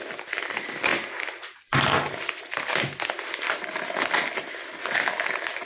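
Crinkling, rustling and tearing of a mail package being opened by hand to get a DVD out, with many small crackles, turning suddenly louder a little over one and a half seconds in.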